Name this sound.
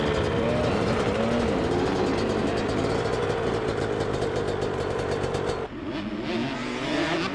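dirt bike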